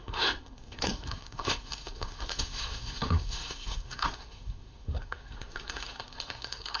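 Plastic shrink-wrap being torn off a sealed trading-card box and crumpled by hand: irregular crinkling with scattered sharp crackles.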